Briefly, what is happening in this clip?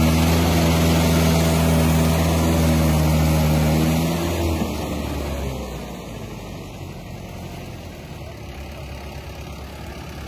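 Mahindra 575 DI XP tractor's four-cylinder diesel engine running under heavy load, pulling a loaded trolley hard enough that the front wheels lift off the ground.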